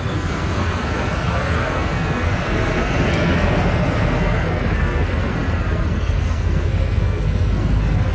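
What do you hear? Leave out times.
Road traffic passing.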